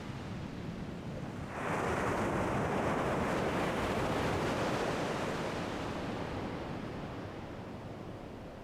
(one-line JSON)
{"title": "Kilkeel Beach 3", "description": "A little bit further away from the Ocean.", "latitude": "54.06", "longitude": "-6.00", "altitude": "7", "timezone": "Europe/London"}